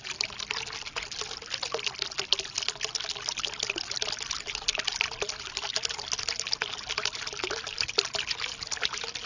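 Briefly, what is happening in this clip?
Small waterfall splashing into a pool.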